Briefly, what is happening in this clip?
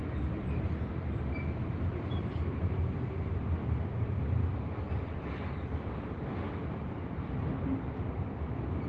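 Interior noise of a moving MTR metro car: a steady rumble and rush of wheels and motors.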